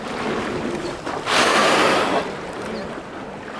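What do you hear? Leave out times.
Humpback whales blowing at the surface: two loud, breathy exhalations.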